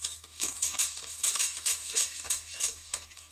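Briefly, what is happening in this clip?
Metal wire whisk beating a batter in a glass bowl.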